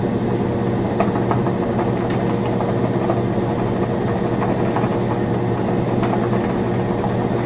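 Shaving brush whipping a light, airy shaving-soap lather back and forth in a shaving bowl: a steady, soft wet swishing, over a low steady hum.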